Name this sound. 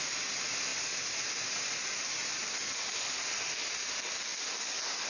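welding arc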